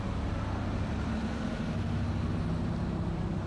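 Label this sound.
engine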